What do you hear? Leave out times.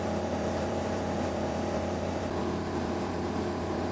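Flight Design CTSW light-sport aircraft's Rotax 912 four-cylinder engine and propeller heard from inside the cabin: a steady drone in flight.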